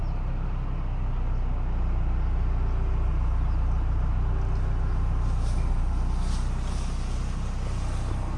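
Tractor's diesel engine running at a steady speed, a low even hum.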